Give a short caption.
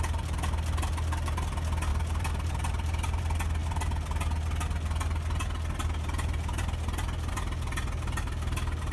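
1917 Fitch four-wheel-drive tractor's engine idling steadily, a low hum with an even beat of sharp clicks.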